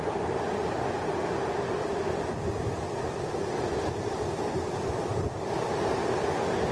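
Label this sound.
ocean surf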